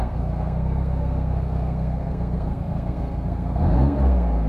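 Car engine idling steadily, revved once about four seconds in, its pitch rising and then falling back to idle.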